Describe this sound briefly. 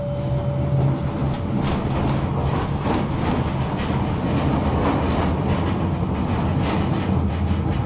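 Electric tram running on its rails.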